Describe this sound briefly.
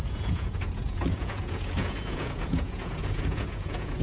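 Heavy rain drumming on a car's roof and windows, heard from inside the car, with a deep rumble underneath.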